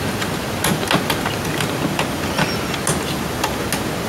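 Irregular small clicks and taps of plastic and metal parts being handled as a circuit board and its plastic frame are worked back into a Sony broadcast Trinitron monitor's chassis. A few sharper clicks stand out, one about a second in and another near the end.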